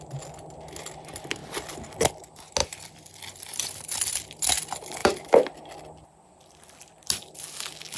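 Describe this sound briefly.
Hands pressing, folding and stretching glossy slime mixed with floam and foam beads.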